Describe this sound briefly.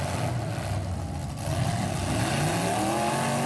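Several demolition derby modified cars' engines revving hard, the pitch repeatedly rising and falling as the drivers throttle up and back off, over a steady hiss.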